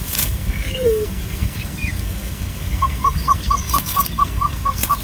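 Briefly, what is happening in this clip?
Birds calling over a steady low rumble.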